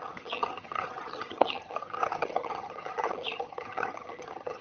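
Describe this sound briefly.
Hand-cranked metal mincer being turned as it crushes unripe grapes.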